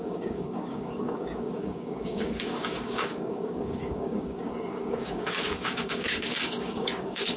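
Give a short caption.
Snowflake stickers being peeled off their plastic backing sheet and pressed onto a glass bottle.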